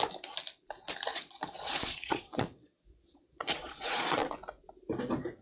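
Plastic shrink wrap being torn and crinkled off a sealed trading-card box, then the cardboard box being opened, in irregular rips and clicks with a short pause about halfway through.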